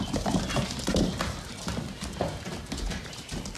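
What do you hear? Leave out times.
Vizsla puppies' claws and paws clicking and scrabbling on a hardwood floor as they run and play, with a few louder knocks.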